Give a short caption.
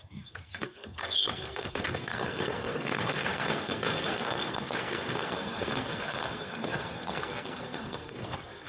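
Inline skate wheels rolling on an asphalt road, a continuous rough rolling noise with small ticks and scrapes.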